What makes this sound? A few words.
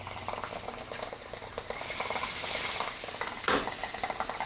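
water pipe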